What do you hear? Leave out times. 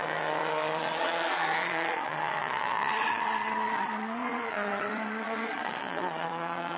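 Several rear-wheel-drive cars, Ford Escorts among them, revving hard and drifting around a tight circuit, engines rising and falling in pitch as they go on and off the throttle, with tyres squealing through the bends.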